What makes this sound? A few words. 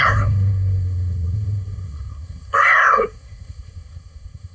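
cheetah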